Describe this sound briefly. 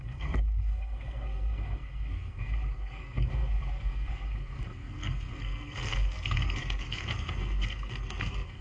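Water splashing and sloshing along the hull of a one-person outrigger canoe paddled through choppy water, with wind buffeting the canoe-mounted camera's microphone as a heavy, uneven rumble.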